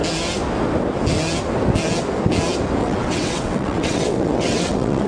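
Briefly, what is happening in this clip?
A vehicle moving at road speed: a steady rush of road and wind noise.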